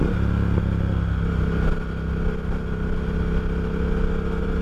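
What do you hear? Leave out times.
Exhaust of a Triumph Speed Twin's 1200 cc parallel-twin engine, breathing through a Nuke slip-on and a DNA air filter, running steadily under way.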